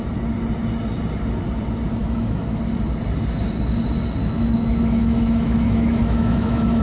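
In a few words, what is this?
diesel locomotive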